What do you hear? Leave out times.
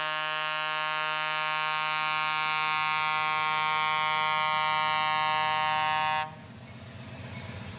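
ALCO RS-3 diesel locomotive blowing its air horn on approach.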